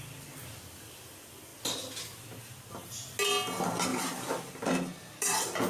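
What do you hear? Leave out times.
A steel ladle stirring chunks of mutton liver and lung in a stainless steel pot, scraping and clanking against the pot's sides.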